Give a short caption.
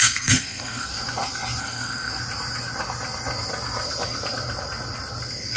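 A few light clicks.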